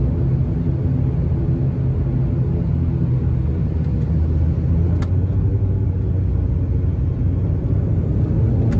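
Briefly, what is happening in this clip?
The ATR 72-500's twin Pratt & Whitney Canada PW127 turboprops and six-blade propellers at takeoff power, heard from inside the cabin during the takeoff roll.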